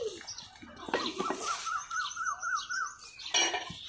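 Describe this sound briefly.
Irregular metallic clinks and taps of hand tools against the fittings of a Ruston Hornsby stationary diesel engine that is not running.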